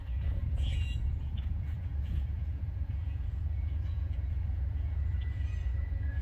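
Low, steady rumble of an approaching Amtrak passenger train still far off, led by a GE P42DC diesel locomotive. A faint, thin, steady high tone comes in about five and a half seconds in.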